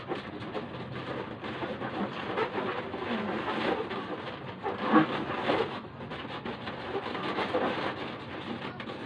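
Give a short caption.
Latex balloons rubbing and squeaking against each other as they are twisted and pressed into a cluster by hand, with irregular louder squeaky strokes.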